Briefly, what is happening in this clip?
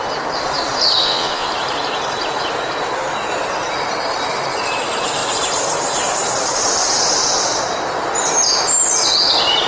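Birds chirping in short, scattered phrases over a steady outdoor background hiss.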